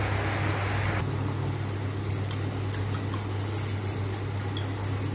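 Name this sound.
sizzling pan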